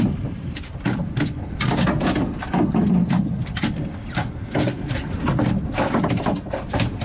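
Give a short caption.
Irregular knocks and clicks of people moving about and handling gear on a small fishing boat, over steady wind and water noise.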